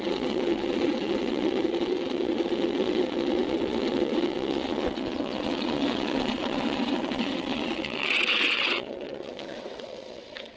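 Street luge board's wheels rolling fast on asphalt, a steady roar. About eight seconds in comes a short harsh scrape as the rider's shoe soles drag on the road to brake, and the roar then fades as the board slows.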